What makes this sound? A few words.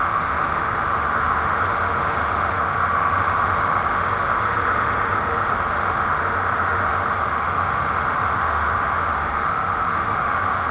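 paramotor engine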